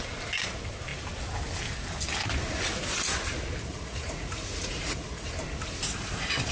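Metal spoons tapping and scraping against dishes now and then, a handful of short, faint clinks at uneven intervals.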